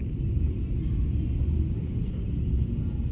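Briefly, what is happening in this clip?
Steady low rumble of shopping-mall background noise, picked up by a camera carried at walking pace.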